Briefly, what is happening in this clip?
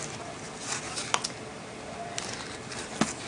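Light handling noise: soft rustling with a few scattered clicks and taps as skateboard knee pads with hard plastic caps are moved and pressed by hand.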